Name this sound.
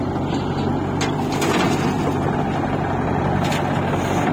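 tractor engine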